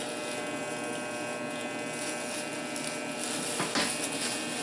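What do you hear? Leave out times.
Corded electric hair clipper running steadily with no guard attached, buzzing while it shaves the sides of a toddler's head. Several brief knocks break through.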